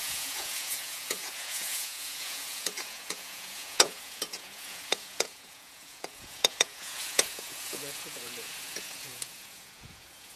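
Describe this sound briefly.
Chopped onions and tomatoes sizzling in a metal kadai, with irregular sharp clinks and scrapes of a steel slotted spoon stirring against the pan. The sizzle swells and fades as the food is turned.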